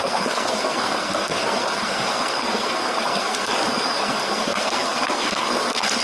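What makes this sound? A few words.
stream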